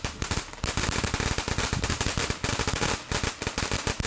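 A ground firework going off: a dense, unbroken run of sharp cracks and pops, many each second, like a crackling fountain or a string of firecrackers.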